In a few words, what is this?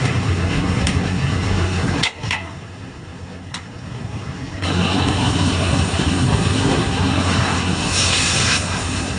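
hammer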